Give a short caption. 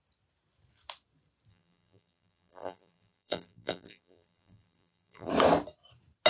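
A person eating: spoon and chopsticks click against ceramic bowls.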